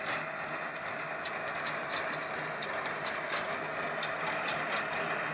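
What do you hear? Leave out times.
Tractor-mounted reaper binder cutting and binding wheat: the tractor engine runs steadily under a rapid clatter from the cutter bar and binding mechanism. The sound grows a little louder as the machine comes closer.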